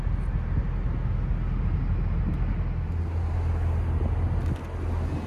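2018 Audi S5's V6 engine idling steadily, heard from inside the cabin.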